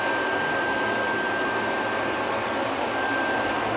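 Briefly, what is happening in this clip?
Škoda ForCity Smart Artic tram running along its track, heard from inside the driver's cab: a steady rumble and hiss with a thin, high, steady whine.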